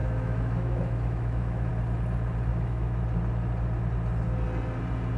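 Dump truck's diesel engine running steadily, a constant low drone.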